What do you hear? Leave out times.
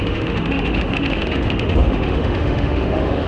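Steady rumble of an underground train station, with an escalator running.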